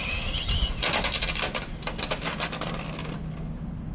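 Electric motor of a Team Associated DR10M RC drag car whining and rising in pitch as it accelerates at full throttle, cutting off about a second in. It is followed by about two and a half seconds of rapid clattering clicks.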